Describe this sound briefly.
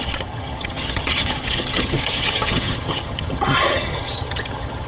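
Hands rummaging through dry attic debris and handling pieces of charred wood: scattered rustles with a few sharp clicks and knocks.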